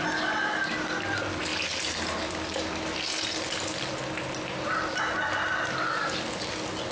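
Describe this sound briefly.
Batter-coated bananas deep-frying in a pan of oil, a steady sizzle with fine crackles and pops as chopsticks turn them. A bird calls a few times in the background.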